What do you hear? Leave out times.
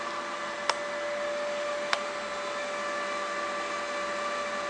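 Steady whir of a small cooling fan with a thin electrical whine from a xenon lamp ballast running a lit xenon short-arc lamp.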